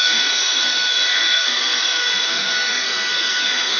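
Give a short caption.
Small indoor RC helicopter's electric motors and rotors running steadily at full throttle, a constant high whine with whirring. It is giving little lift at full throttle, which the flyers put down to a weak battery or a failing motor.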